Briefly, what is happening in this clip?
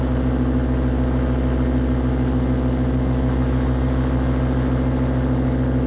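Small propeller aircraft engine heard from the pilot's helmet, running steadily at cruise power with an even pitch.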